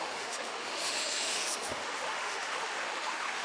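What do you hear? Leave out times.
Steady rush of a stream flowing over a rocky riverbed.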